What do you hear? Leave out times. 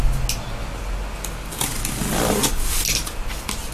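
Cardboard shipping case of trading-card boxes being handled and its flaps pulled open.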